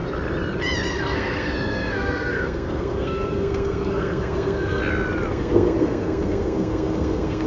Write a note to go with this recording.
Birds on and around the water. Traffic from the Belgian side of the river, Church Bell.